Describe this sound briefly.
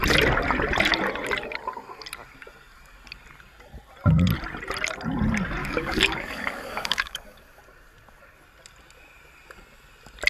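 Scuba diver breathing through a regulator underwater.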